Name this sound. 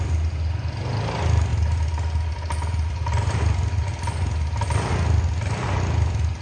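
scooter engine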